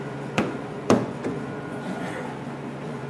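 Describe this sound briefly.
Rubber windscreen seal being handled and pressed onto the car body's window flange.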